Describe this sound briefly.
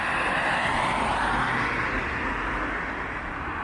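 A car passing by on the road.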